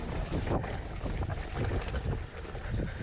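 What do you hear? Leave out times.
Wind buffeting the microphone of a mountain bike descending a dirt trail, over steady rumble from the tyres, with frequent knocks and rattles from the bike over bumps.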